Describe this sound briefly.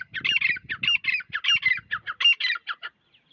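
Grey francolin calling.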